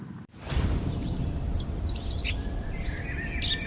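Birds chirping and calling over a steady low rumble of outdoor ambience, which starts abruptly about half a second in.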